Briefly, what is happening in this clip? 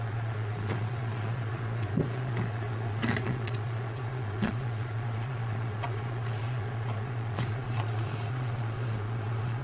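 Scattered knocks and clicks of handling as cardboard coin albums and the camera are moved about, over a steady low hum. The knocks come irregularly.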